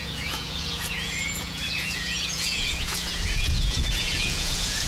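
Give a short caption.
Birds chirping and calling in many short quick notes throughout, over a steady low hum.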